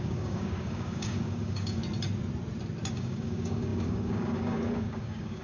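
Metal tongs and utensils clicking sharply against steel pans and plastic tubs, several times between about one and three and a half seconds in, over a steady low background rumble.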